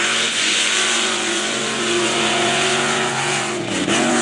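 Mega truck's big engine running at high revs under hard acceleration, with a brief drop in revs about four seconds in before it climbs again.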